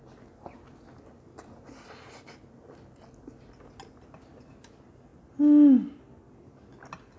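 A man chewing a mouthful of instant noodles, with faint wet mouth clicks. Near the end he lets out one short closed-mouth "hmm" of enjoyment that falls in pitch.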